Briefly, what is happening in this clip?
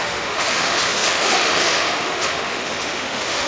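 Empty covered hopper cars of a freight train rolling past on a curve: steel wheels clicking and clanking on the rails.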